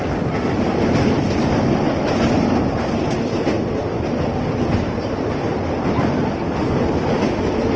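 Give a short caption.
Express passenger train running over a steel truss railway bridge: a loud, steady rumble of coach wheels on the rails with clickety-clack and scattered sharp knocks.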